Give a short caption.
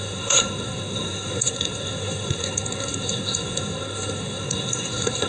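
Fork and spoon picking apart cooked lamb head meat on a metal serving platter: faint scrapes and ticks.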